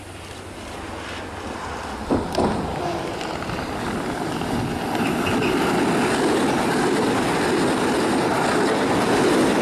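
Alstom X'Trapolis Modular electric multiple unit approaching and passing close by: the run of its wheels on the rails grows steadily louder and is loudest as it goes past near the end. Two sharp clicks come a little under two and a half seconds in.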